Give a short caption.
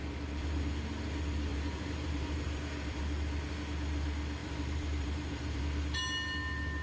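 Stationary State Railway of Thailand diesel passenger train idling at the platform: a steady low engine hum with an even slow pulsing.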